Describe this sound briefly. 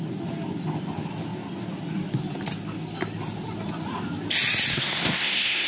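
Light handling clicks over a low workshop background.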